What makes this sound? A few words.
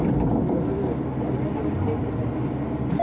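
diesel railcar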